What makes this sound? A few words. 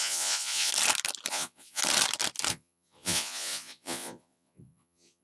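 card pack wrapper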